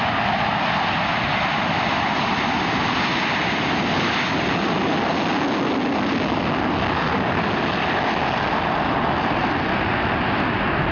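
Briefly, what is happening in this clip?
Blue Angels F/A-18 Hornet jets taking off in formation.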